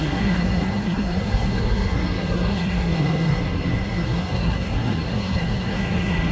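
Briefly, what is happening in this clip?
Helicopter in flight heard from inside the passenger cabin: a loud, steady engine and rotor drone with a thin high turbine whine over it.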